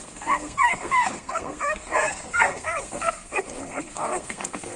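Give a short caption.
Nursing newborn puppies squeaking and whimpering, in several runs of short, arched, high squeaks, over a steady patter of small suckling and shuffling clicks.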